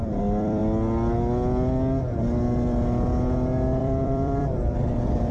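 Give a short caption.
Suzuki dirt bike engine accelerating hard through the gears.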